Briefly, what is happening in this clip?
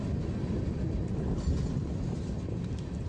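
Freight train of tank cars rolling past close by: a steady, loud low rumble of steel wheels on the rails, with a few brief sharper rushes of higher noise along the way.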